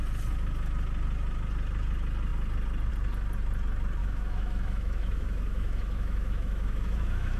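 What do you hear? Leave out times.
Vehicle engine idling, a steady low rumble.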